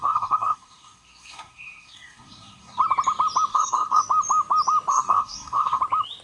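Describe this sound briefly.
Zebra dove calling.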